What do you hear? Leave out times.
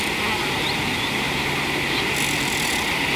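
Steady outdoor ambience by the water: a continuous hiss and low rumble.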